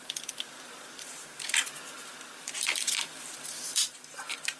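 Small plastic clicks and taps from handling a battery holder and a small circuit board with its cable plugs: a handful of short, sharp clicks, the loudest about four seconds in.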